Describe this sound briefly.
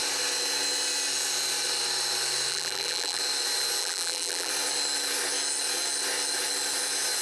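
Black & Decker angle grinder running and grinding leaf-spring steel, a steady high whine mixed with grinding noise.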